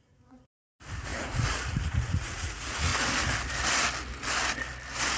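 After about a second of near silence, a black plastic bag rustles and crinkles as hands open it and handle the mushrooms inside.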